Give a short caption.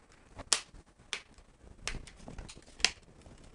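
Plastic snap clips of the Dell G5 5590's screen bezel clicking into place one after another as the bezel is pressed down around the display: a string of sharp, irregularly spaced clicks over soft handling of the lid.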